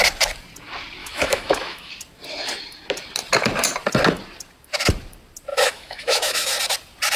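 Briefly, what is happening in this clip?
Pencil drawing fast on paper: rapid scratchy strokes in bursts separated by short pauses.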